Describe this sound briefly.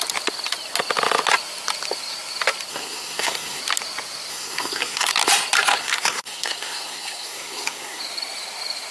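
Handling noise from a handheld camera: scattered clicks and knocks.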